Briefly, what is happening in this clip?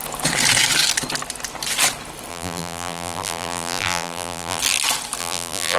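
A spoon or ladle knocking and scraping in a pot of simmering chicken tinola as bok choy is stirred in, a run of sharp clinks with a few louder rustling splashes.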